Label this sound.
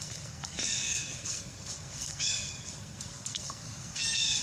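monkey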